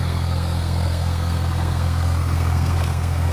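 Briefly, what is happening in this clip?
A Red Rhino 5000 mobile jaw crusher and a mini excavator working: a steady, deep diesel engine hum, with the rattle of broken concrete being crushed and pouring off the conveyor belt.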